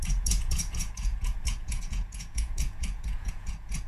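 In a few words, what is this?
nut on threaded rod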